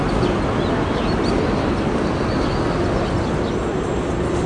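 Open-air city ambience: steady traffic rumble with a few faint bird chirps in the first half, and a steady low engine hum in the second half.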